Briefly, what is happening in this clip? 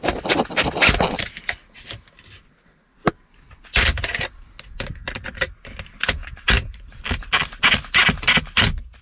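Handling noise from a car's plastic blower motor assembly while a screw is backed out with a hand bit driver: irregular sharp clicks and knocks with brief scrapes, some much louder than others.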